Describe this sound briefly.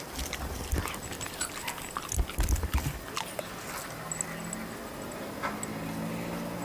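Dog eating raw meat and organ pieces off a tiled floor.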